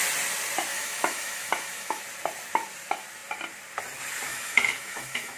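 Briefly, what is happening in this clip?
Wet onion, tomato and cashew paste hitting hot melted butter in a kadhai.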